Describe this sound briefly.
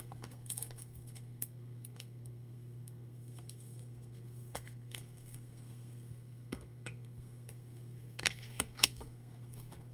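Trading cards being handled and slid into rigid plastic top loaders.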